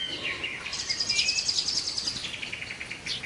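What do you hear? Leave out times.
Small songbirds chirping and calling throughout.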